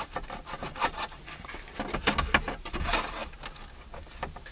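Dashboard trim being handled and worked back into place: irregular rubbing and scraping with scattered short clicks and knocks.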